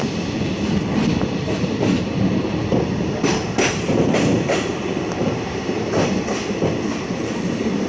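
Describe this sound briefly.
Train running at speed, heard from on board: a steady rumble of wheels on rail with frequent, irregular clacks and knocks over the track.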